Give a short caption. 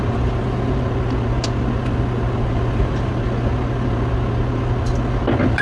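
Wooden spoon stirring thick seasoning paste in a stainless steel bowl: light scrapes and clicks against the metal over a steady low hum.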